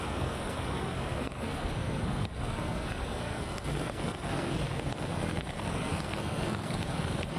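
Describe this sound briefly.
Traffic on a flooded street in the rain: car and motorbike engines running, with tyres splashing through standing floodwater over steady rain noise.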